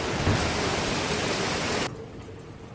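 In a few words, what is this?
rain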